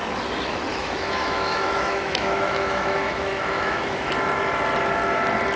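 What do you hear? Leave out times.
G scale model diesel train running on its track with a steady rumble that grows louder, while the locomotive's sound unit sounds a multi-tone air horn.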